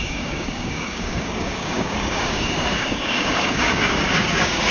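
Antonov An-124 on its landing approach, its four D-18T turbofans passing overhead as a steady jet rumble with a faint high whine, growing louder from about two seconds in.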